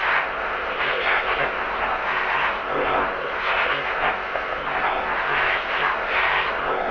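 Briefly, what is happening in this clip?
Wind and rough sea rushing loudly and steadily.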